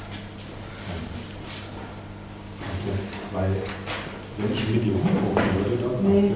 Berlin-Pankow, Berlin, Deutschland - atelier
Reahearsal "Gruenanlage / Nora Volkova" about to commence.
Berlin, Germany, 12 January